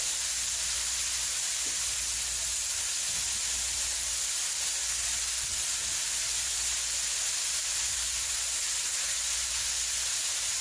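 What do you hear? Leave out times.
Grated cauliflower sizzling steadily as it fries in hot oil in a pan.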